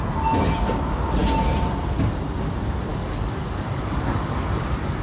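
Interior running sound of a Hiroden 5100-series (Green Mover Max) low-floor tram under way: a steady low rumble. About half a second in there are two sharp knocks with a short ringing tone between them.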